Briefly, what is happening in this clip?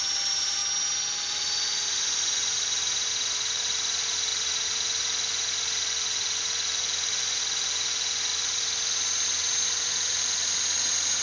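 Radio-controlled model helicopter spooling up on the ground.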